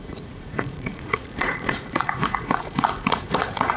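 A few people clapping, starting about a second in: separate sharp handclaps, irregular at first and coming thicker toward the end.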